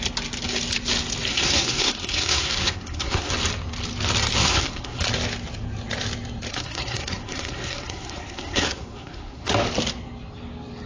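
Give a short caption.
Tap water running into a kitchen sink and over a piece of salmon being rinsed by hand.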